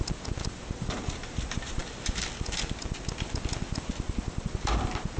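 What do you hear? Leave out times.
White PVC pet-gate panels being handled against a wooden door frame and its clasps.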